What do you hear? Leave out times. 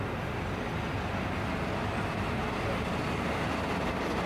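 DB class 294 diesel-hydraulic shunting locomotive running light.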